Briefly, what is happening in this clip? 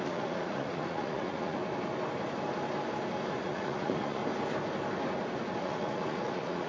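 Motor boat engine running at a steady speed, a continuous even drone with rushing noise underneath and a few faint clicks.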